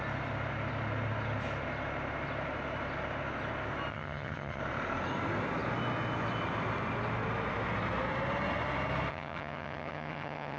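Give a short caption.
2012 Pierce Velocity pumper fire engine's diesel engine idling steadily.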